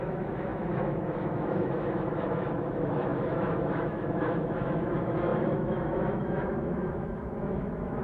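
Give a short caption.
Twin-engine narrow-body jetliner climbing out overhead after takeoff.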